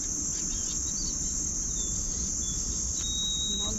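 Steady high-pitched chorus of crickets, with a few thin whistles and one longer held whistle near the end.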